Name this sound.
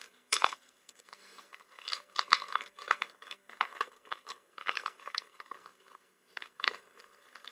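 Lego bricks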